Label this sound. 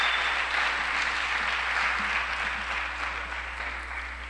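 applause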